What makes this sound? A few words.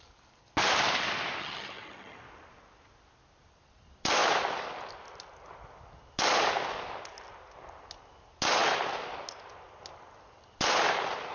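pistol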